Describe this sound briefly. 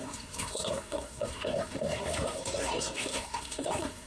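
Water trickling and dripping from a loosened radiator valve into a plastic tray as the radiator drains; faint, with irregular drips and splashes.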